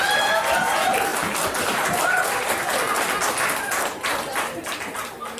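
Audience applauding and laughing after a stand-up comedian's punchline, dying away near the end.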